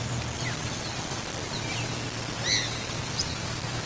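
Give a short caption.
The small Speed 300 electric motor of a GWS Beaver model plane whines steadily overhead.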